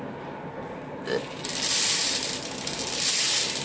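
Red seed beads poured from a small plastic container into a plastic bead tray: a click about a second in, then a hissing rattle of the beads that swells twice.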